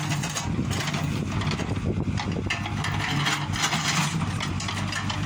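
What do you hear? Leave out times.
JCB 3CX backhoe loader's diesel engine running steadily under work, while its backhoe bucket digs and scrapes through rocky soil. Stones knock and clatter against the bucket throughout.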